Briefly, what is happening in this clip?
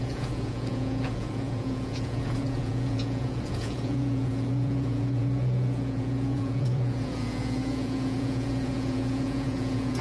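Excavator with a hydraulic grapple saw attachment: the diesel engine and hydraulics run with a steady hum that breaks off and returns several times. A few sharp knocks come as the grapple works against the trees.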